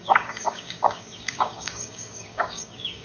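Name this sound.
hen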